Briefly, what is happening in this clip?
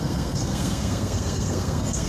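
Small birds chirping in short, high, repeated calls over a steady low background hiss.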